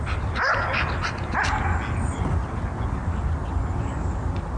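Dog barking: two sharp barks about a second apart, with a fainter one between.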